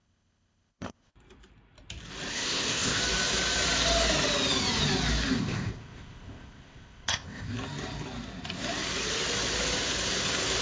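Small DC gear motor driving a 3D-printed PLA herringbone gearbox, whirring as it winds string onto a shaft under load, with faint gear whine rising and falling in pitch. It runs for about four seconds, drops away after a click, then runs again for about three and a half seconds before cutting off suddenly.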